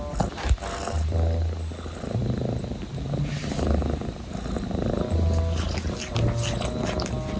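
Domestic cat purring, a low rumble that comes and goes in pulses about once a second with its breathing.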